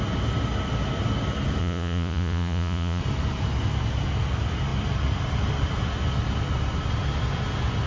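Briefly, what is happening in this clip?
Helicopter in flight heard from inside the cabin: a steady, deep rotor and engine rumble with a thin, high whine held over it.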